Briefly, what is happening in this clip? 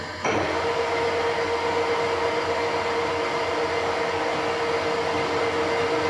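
A few light metallic clicks.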